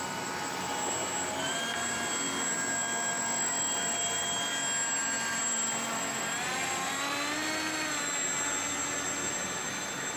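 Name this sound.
RC boat motor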